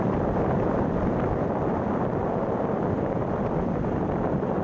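Wind buffeting the microphone of a moving motorbike at road speed: a steady, dense rush of noise with the bike's running and road noise blended beneath it.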